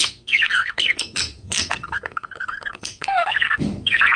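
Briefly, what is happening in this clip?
Budgerigars chattering to their reflection in a mirror: a continuous, rapid warbling chatter full of short chirps and squeaks, mixed with many sharp clicks.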